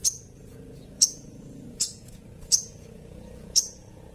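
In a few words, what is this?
sunbird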